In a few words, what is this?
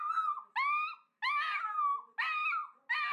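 dog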